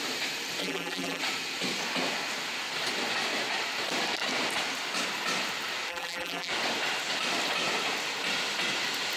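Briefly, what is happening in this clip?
Seibu 30000 series electric train (set 38105F) rolling past over points and rail joints, its wheels clacking.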